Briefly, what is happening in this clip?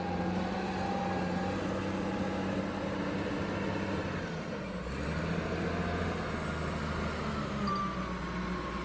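Dresser motor grader's diesel engine running while it grades.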